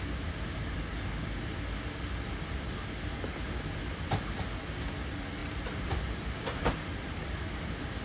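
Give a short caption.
Steady airliner cabin noise, a constant low roar.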